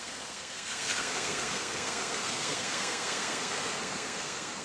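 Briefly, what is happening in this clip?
Sea surf washing at the shoreline.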